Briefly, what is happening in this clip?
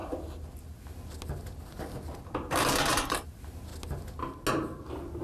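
Phillips screwdriver turning out a sheet-metal screw from a dryer's front panel: small metal clicks and scraping.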